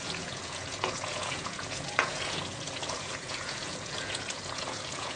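Thick chicken curry bubbling and sizzling in a nonstick pot while a spatula stirs it, with a couple of sharp clicks of the spatula against the pot about one and two seconds in.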